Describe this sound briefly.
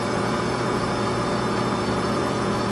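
Steady electrical mains hum with a buzzy stack of overtones, unchanging.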